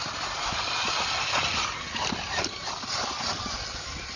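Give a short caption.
Motor-on-axle RC rock crawler with a Hobbywing Fusion Pro brushless motor climbing concrete steps: drivetrain noise with scattered knocks and scrapes as the tyres and chassis strike the step edges.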